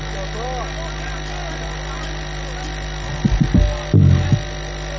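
A steady low hum from the sound system, then, about three seconds in, a few heavy drum strikes begin, the loudest just after four seconds: the jaranan band's drums starting up through the PA.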